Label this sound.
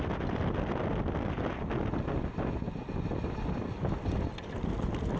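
electric scooter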